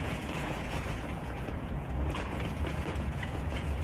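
A whiteboard being wiped clean: faint rubbing on the board with a few light taps.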